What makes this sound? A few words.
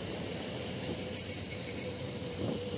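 passenger train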